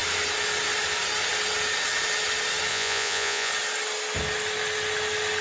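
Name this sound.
angle grinder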